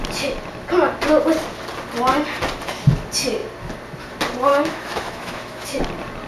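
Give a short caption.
Jogging footsteps thudding on a carpeted floor, with a few heavier thumps, under a child's voice talking off and on.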